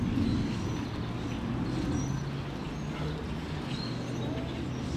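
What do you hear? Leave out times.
Outdoor ambience.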